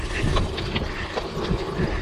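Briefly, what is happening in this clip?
Mountain bike riding on a dirt trail: rumble from the tyres and wind.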